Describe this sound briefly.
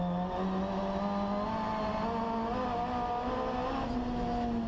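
Turbocharged 1.5-litre Mitsubishi 4G15 four-cylinder of a Colt Ralliart race car, heard from inside the cockpit under hard racing.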